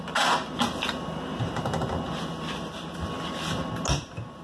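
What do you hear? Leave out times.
Things being moved about on a wooden kitchen cabinet shelf.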